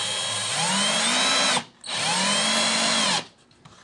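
Power drill driving a small screw through a bottle cap into a hardwood handle, in two runs of the trigger: a steady motor whine that stops just before two seconds in, a short pause, then a second run that ends about three and a half seconds in. The motor pitch climbs and then drops as each run ends.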